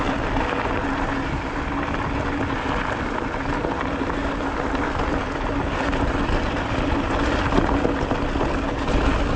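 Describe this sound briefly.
Mountain bike rolling over a rough gravel dirt road: steady tyre crunch and frame rattle with a constant low hum, and wind rumbling on the camera microphone.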